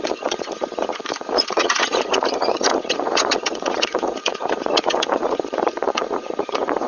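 A CRT TV's circuit board and wiring being handled and fitted back into its plastic chassis: many irregular light clicks, taps and rattles.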